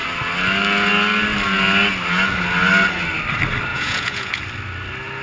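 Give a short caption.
Snowmobile engine revving up and down again and again while ploughing through deep snow, its pitch rising and falling in surges.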